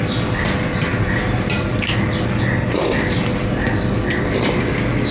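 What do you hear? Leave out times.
Fingers mixing and scooping food through a thin curry on a stainless-steel plate, with scattered short scrapes and clicks on the metal and wet eating sounds from the mouth.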